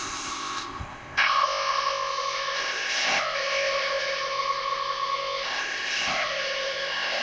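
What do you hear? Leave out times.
High-speed electric power tool cutting a groove so the screw heads sit hidden: a hiss that builds.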